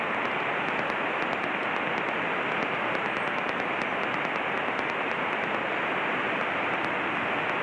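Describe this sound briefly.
Steady crackling radio static through the aircraft's headset audio, the radio interference picked up in flight.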